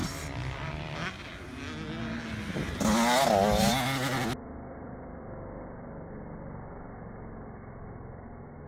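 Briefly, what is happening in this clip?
Dirt bike engines revving on a motocross track.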